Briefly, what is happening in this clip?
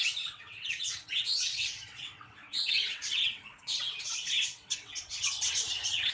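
Budgerigars chattering and chirping without pause: a dense run of rapid, high-pitched calls.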